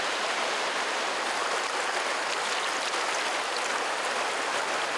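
Water of a shallow river riffle rushing over stones: a steady, even rush.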